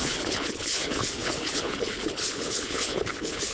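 Hands stirring groundbait round a shallow plastic bowl, a run of repeated soft rustling swishes, as freshly added water is worked through the dry crumb.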